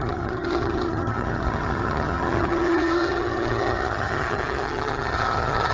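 Dwarf race car's motorcycle engine running at racing speed, heard onboard with wind rushing over the microphone. Its pitch sinks through the corner, lowest about two and a half seconds in, then climbs as it accelerates down the straight.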